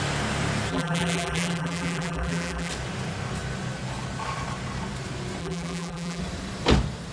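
Small car's engine idling steadily, then a car door shuts with a single heavy thump near the end.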